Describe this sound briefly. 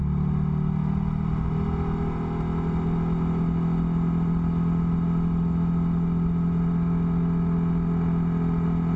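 Ducati Multistrada's L-twin engine running at cruising speed, its note mostly steady.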